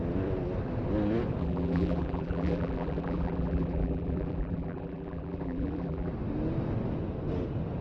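Dirt bike engine running under the rider, its pitch rising and falling several times as the throttle is worked on a rough trail, with a few sharp knocks about one and a half seconds in.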